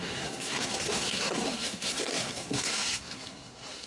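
Plastic bubble wrap rustling and crinkling in irregular bursts as it is pressed into a cardboard box, dying down near the end.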